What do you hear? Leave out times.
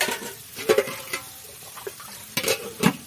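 Cut vegetables sizzling in oil in a metal pan, freshly dusted with turmeric, while a spatula stirs and scrapes them in regular strokes. Late on, the sizzle drops and a few sharp knocks stand out.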